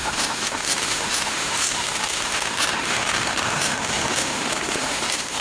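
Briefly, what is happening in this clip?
Irregular light clicks and scuffs of a person and a harnessed dog walking on a concrete sidewalk.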